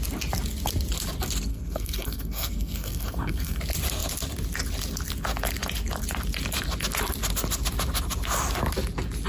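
Pomeranian puppy nosing and licking at a lettuce leaf held in a hand: quick crisp crackles of the leaf mixed with small wet licking clicks and snuffles, as it hunts for a treat hidden inside the leaf.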